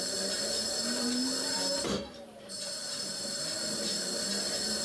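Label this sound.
hub motor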